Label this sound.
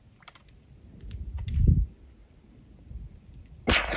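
gunshot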